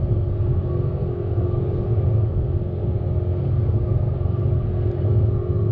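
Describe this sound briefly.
Boeing 777-200 cabin noise: the jet engines drone steadily with a low rumble and a few steady tones over it, and the airflow rushes past the fuselage as the aircraft flies after takeoff.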